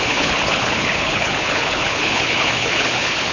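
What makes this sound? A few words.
river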